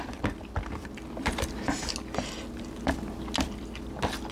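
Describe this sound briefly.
People chewing and biting food, with many sharp, irregular crunches, over a faint steady hum.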